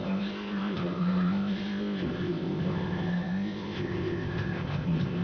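Skoda Fabia Rally2's 1.6-litre turbocharged four-cylinder rally engine, heard inside the cockpit, pulling hard with quick upshifts about one and two seconds in. It lifts off about four seconds in as the car slows for a hairpin.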